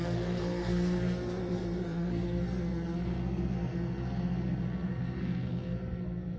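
Off-road side-by-side (UTV) race car engine running hard at high, steady revs as the car drives away over the sand, its sound fading slowly with distance.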